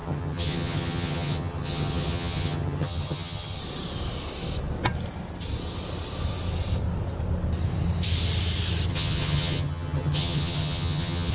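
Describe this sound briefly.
Compressed-air tool in a workshop: bursts of spraying air switch on and off again and again over a steady low rumble.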